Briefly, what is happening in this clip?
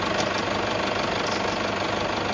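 Thumper Max Dual MkII portable air compressor starting up and running steadily, pumping up a 4x4 tyre let down to 15 psi.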